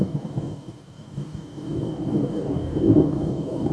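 Rolling thunder from a severe thunderstorm: a low rumble that fades after a loud clap as it opens, then swells again and grows loudest near the end.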